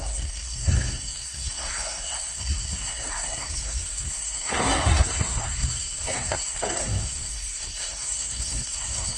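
Muffled underwater noise picked up by a submerged camera on a night spearfishing dive: a steady low rumble with scattered soft knocks and a louder rush of noise about four and a half seconds in.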